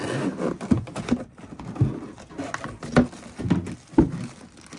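Cardboard packing insert being worked out of a cardboard box: cardboard scraping and rubbing against cardboard, with several dull knocks, the loudest about three and four seconds in.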